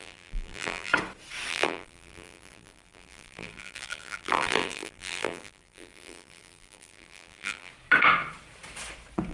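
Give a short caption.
A string of woodworking power-tool sounds.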